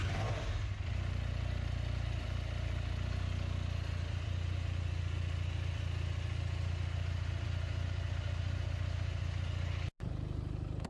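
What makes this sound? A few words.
motorcycle engine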